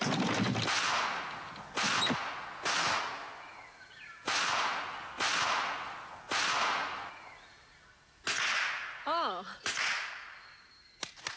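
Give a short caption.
Rapid pistol shots at a shooting range.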